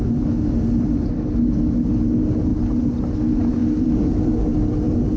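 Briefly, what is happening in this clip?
MTI 390X catamaran's Mercury outboard engines running steadily at speed: a loud, even drone with several steady tones, over a constant rushing noise.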